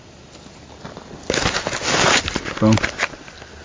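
A tobacco pipe being lit and puffed: about a second of hissing and crackling with a few clicks, followed by a short hummed 'mhm'.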